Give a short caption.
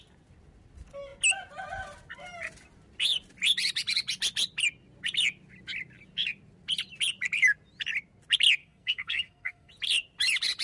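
Red-whiskered bulbul singing: bursts of quick, sharp whistled notes in repeated phrases, separated by short pauses, with a few lower, rougher notes among them.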